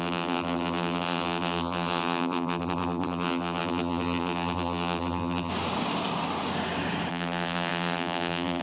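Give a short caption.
Heavy diesel engine running steadily with a low, even drone: the puller truck hauling an oversized load on a many-axled hydraulic modular trailer.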